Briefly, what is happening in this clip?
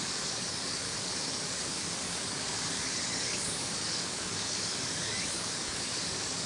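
Cicadas singing in summer: a steady high hiss.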